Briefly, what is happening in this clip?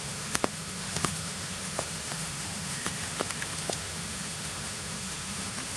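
Steady rain falling through forest canopy.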